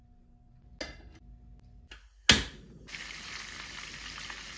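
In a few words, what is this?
frying food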